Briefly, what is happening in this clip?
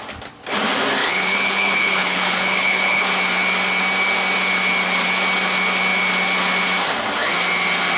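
Countertop blender crushing ice with strawberries and banana for a frozen daiquiri, run in pulses.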